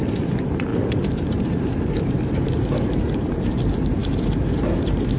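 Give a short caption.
Red squirrel nosing and nibbling at hazelnuts on a wooden board.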